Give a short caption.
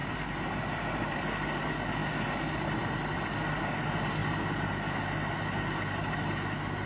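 A jet of sand-and-water slurry spraying out of a discharge pipe, a steady rushing hiss.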